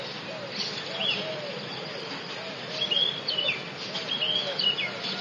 Waterfall&birds ambiance
waterfall in the woods close to a town